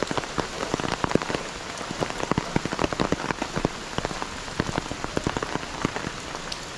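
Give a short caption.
Steady rain falling.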